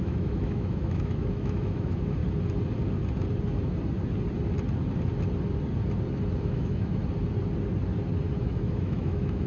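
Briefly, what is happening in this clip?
Steady cabin noise inside an Airbus A320-214 in flight: a low rumble of airflow and its CFM56-5B engines, with faint steady hums over it.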